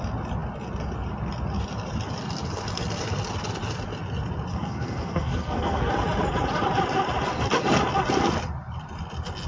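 Electric motor and gear drivetrain of an Axial SCX10 Pro RC rock crawler whining under load as it climbs a boulder face. It gets louder from about five and a half seconds in and cuts off suddenly about eight and a half seconds in.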